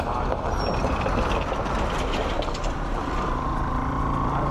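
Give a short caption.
A red state-transport bus passing close by on a narrow gravel road.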